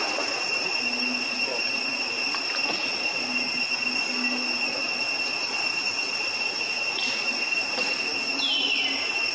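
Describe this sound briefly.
Steady, high-pitched drone of forest insects, unbroken and even.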